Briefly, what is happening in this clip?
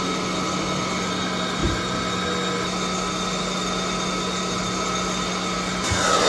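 STK sample roaster's hot-air blower running steadily with a low hum as the roast starts and hot air comes up through the chamber.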